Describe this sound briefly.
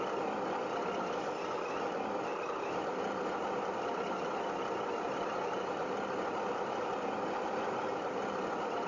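Tractor engine sound running steadily and evenly, with no revving or change in pitch.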